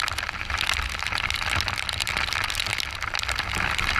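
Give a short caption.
Heavy rain drumming on an action camera's housing on a moving motorcycle: a dense, steady crackle of countless drop impacts over a low rumble.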